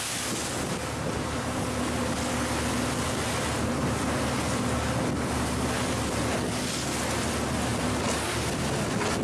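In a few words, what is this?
motorboat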